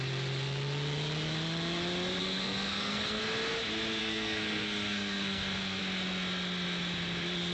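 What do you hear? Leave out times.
Motorcycle engine heard from on board at track speed, its revs dropping and climbing again several times through the corners, under a steady rush of wind noise.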